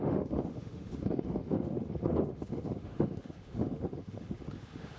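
Wind buffeting the camera microphone in irregular gusts.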